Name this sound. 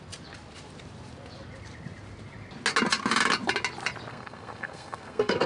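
pot lid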